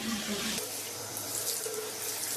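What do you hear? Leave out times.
Water from a handheld shower running in a tiled shower stall as a dog is wetted down.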